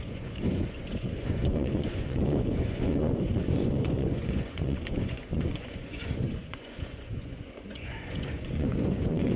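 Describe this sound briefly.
Mountain bike riding downhill on a rough dirt singletrack: wind buffeting the microphone, mixed with the rattle and knocks of the bike over the bumpy trail.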